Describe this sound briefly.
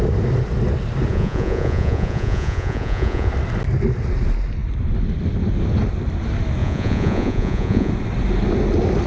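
Wind buffeting a surfboard-mounted camera's microphone over the rush of breaking whitewater as the board rides a wave: a loud, steady, rumbling noise.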